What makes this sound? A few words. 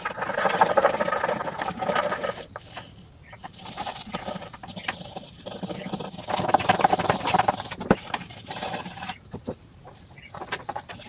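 animal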